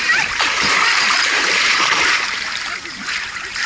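Lake water splashing as a boy runs through the shallows into the water, dying down after about two seconds.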